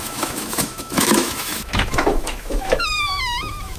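Rustling and knocks, with a low rumble setting in about halfway. Near the end a cat meows once, a wavering call that falls in pitch.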